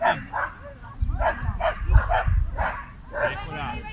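A dog barking over and over, roughly two short barks a second, with voices in the background.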